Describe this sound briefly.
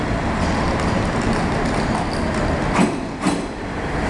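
JR KiHa 110 diesel railcar pulling into the platform: a steady rumble of engine and running gear.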